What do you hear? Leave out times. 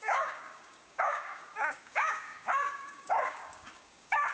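Dog barking over and over in excited play at the water spray from a hose sprayer: about twenty sharp barks, often in quick pairs or triples, with short gaps between.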